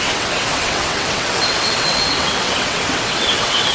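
Steady outdoor background hiss with a few faint, short, high bird chirps, one just past the middle and more near the end.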